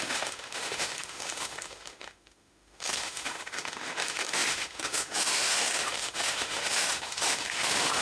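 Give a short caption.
Christmas wrapping paper being torn and crumpled as a present is unwrapped. It comes in irregular bursts of rustling.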